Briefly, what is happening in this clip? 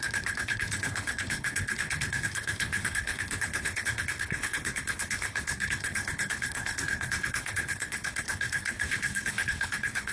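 Clockwork wind-up elephant drummer toy running: its sticks tap the small plastic drum in a rapid, even clatter, with the whir of its wind-up gear mechanism underneath.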